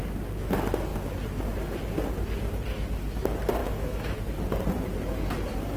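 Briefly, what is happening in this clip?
Ambience of an outdoor tennis court between points: a steady low background rumble with a few scattered soft knocks and clicks.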